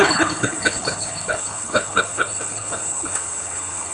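Beagle puppies play-fighting, giving short squeaky yips and grunts at an uneven pace, with one sharp click about three seconds in.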